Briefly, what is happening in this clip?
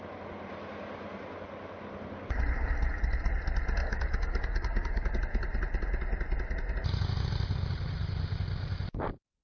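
Motorcycle riding noise, engine and wind buffeting the microphone, in several abrupt cuts.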